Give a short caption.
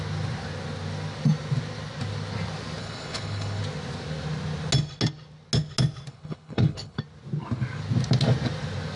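Honey bees buzzing steadily around an exposed hive while a prying tool clicks and knocks against the overhang trim as it is levered open.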